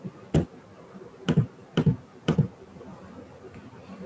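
Four short, soft clicks: a single one about half a second in, then three doubled clicks about half a second apart, over faint room tone.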